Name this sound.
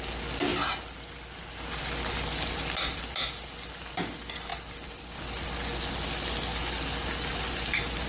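stirring spoon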